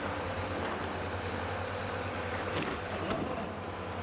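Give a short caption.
Cat 390D high-reach demolition excavator's diesel engine running steadily under load, with a steady tone over the engine hum. Now and then there is a sharp crack or knock as concrete breaks off the building.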